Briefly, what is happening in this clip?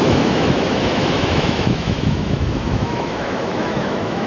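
Sea waves breaking and washing up a sandy beach.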